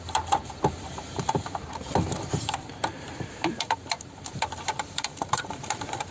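Plastic wiring-harness connectors being pushed into the back of a car stereo head unit, with irregular sharp clicks and knocks as the connectors, wires and metal stereo chassis are handled; the loudest knock comes about two seconds in.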